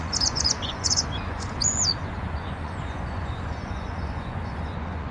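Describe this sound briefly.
Male bluethroat singing.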